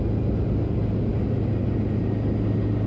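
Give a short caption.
Light aircraft's piston engine and propeller heard from inside the cabin: a loud, steady drone.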